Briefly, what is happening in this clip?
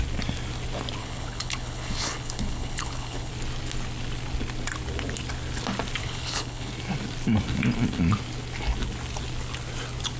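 Close-up chewing and wet mouth clicks of people eating cheese-covered fried chicken.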